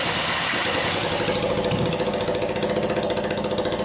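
Homemade single-cylinder rotary-valve engine running on its own, firing rapidly and evenly. A thin high whine over it stops about a second in.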